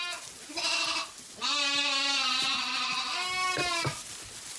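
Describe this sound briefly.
Zwartbles lambs bleating: several long, wavering calls one after another.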